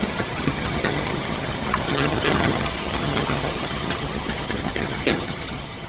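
A passenger train running away down electrified track: a steady rumble of wheels on rail, easing slightly toward the end, with a few sharp clicks and squeaks, the loudest about four and a half seconds in.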